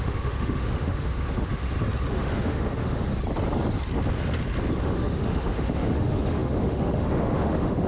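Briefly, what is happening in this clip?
Honda Africa Twin 1100's parallel-twin engine running steadily while riding over a rough dirt track, with wind buffeting the microphone.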